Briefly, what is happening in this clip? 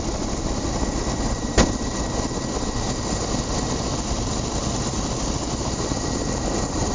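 Mi-8 helicopter's twin turbines and main rotor running close by: a loud steady rush with a high turbine whine.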